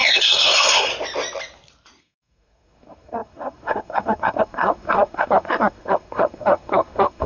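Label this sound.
monkey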